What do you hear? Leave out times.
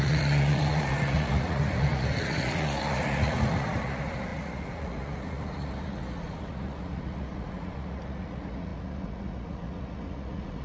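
A train passing through a station.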